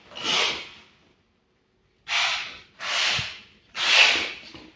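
A person breathing close to the microphone: four breaths of breathy hiss with short gaps between them.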